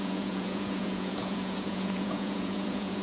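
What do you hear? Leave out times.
A steady, unchanging low hum, like a machine or electrical hum in the room, with a few faint soft ticks.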